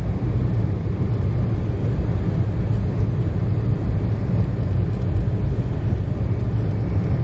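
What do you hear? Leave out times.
Embraer 190's GE CF34-10E turbofan engines heard from the cabin over the wing.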